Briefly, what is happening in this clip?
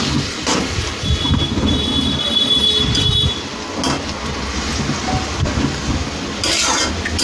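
A metal spatula scraping and clinking against an iron karahi as a watery curry of taro stolons is stirred, with a faint sizzle of the simmering pan underneath. The scrapes come irregularly, a few at a time.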